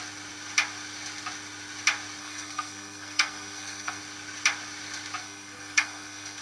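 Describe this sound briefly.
Model steam locomotive's standing sounds.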